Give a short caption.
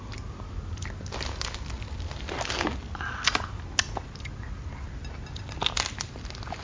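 Crusty Vietnamese baguette (bánh mì) being torn apart by hand and bitten into: the crisp crust crackles and crunches in many small sharp snaps, with chewing.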